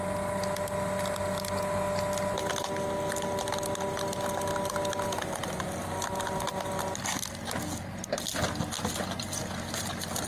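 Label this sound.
wood-processing machine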